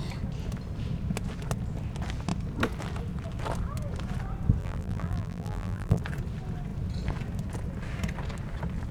Rolley Lake Trail, Mission, BC, Canada - Campfire at dusk
Recorded on a Zoom H5 during an overnight camping trip.
British Columbia, Canada, 3 October 2020